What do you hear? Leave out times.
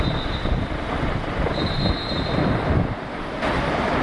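Large fireworks display heard from a distance: a continuous, dense rumble of overlapping bangs.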